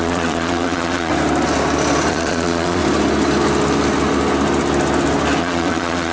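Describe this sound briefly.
Small electric motor driving a miniature chaff cutter, whirring steadily while green grass stalks are fed through its rollers and chopped.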